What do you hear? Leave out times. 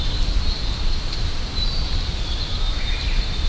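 Forest birdsong: small birds' short high chirping calls repeat throughout.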